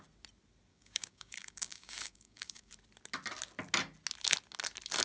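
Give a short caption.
Thin plastic piping bag crinkling and crackling as it is squeezed and peeled off glittery slime.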